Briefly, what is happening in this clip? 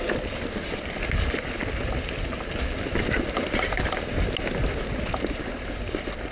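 A mountain bike rolling down a rocky, leaf-strewn trail: tyres crunching over dirt and stones, with scattered sharp rattles and clacks from the bike over a low rush.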